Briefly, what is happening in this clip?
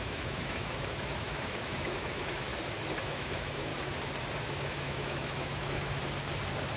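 Steady rain falling in a severe thunderstorm.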